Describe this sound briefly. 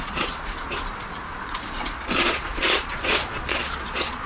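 Two people biting and chewing crunchy zesty ranch veggie straws: a run of irregular, crisp crunches coming in clusters.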